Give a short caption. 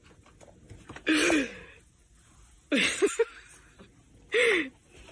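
A person's breathy, wordless vocal sounds.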